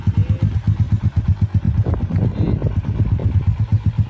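Honda Megapro Primus single-cylinder four-stroke engine idling through a chrome aftermarket silencer: a steady, even run of about seven exhaust pulses a second.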